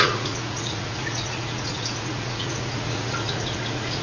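Aquarium filter running: a steady low hum with faint scattered dripping and trickling of water. A brief, louder noise comes right at the start.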